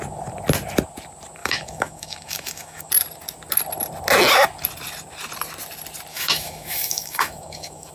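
Silicone pop-it fidget toy being pressed: a handful of sharp, separate pops at uneven intervals, with a brief scuffing sound of the toy being handled a little before the middle.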